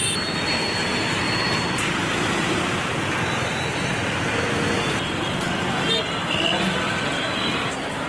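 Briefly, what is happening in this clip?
Busy street traffic with engines running and a steady wash of road noise.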